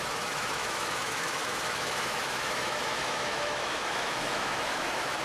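Claas Lexion combine harvester running under load as it harvests, a loud steady rush of engine and threshing machinery with a low engine hum underneath.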